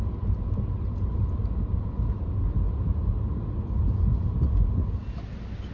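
Wind buffeting the microphone: an uneven low rumble, with a light hiss coming in near the end.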